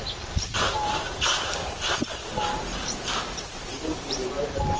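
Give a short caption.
Short animal calls.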